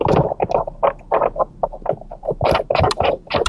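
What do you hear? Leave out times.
Threading the SIM-card gland cap on a plastic antenna enclosure and handling the case: irregular small clicks and scrapes of plastic, the kind of threading that is easy to cross-thread.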